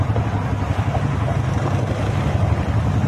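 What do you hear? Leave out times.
Several quad bikes (ATVs) running through shallow floodwater, their engines rising and falling in pitch as they rev, with water splashing from the wheels.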